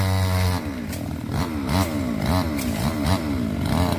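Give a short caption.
Chainsaw cutting up a wind-felled tree, its engine revving up and dropping back again and again as it bites into the wood.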